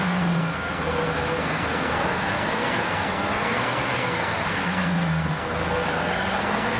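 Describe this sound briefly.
UAZ-469 off-road vehicle's engine, first held at steady revs.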